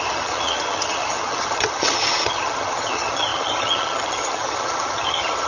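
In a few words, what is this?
woodpecker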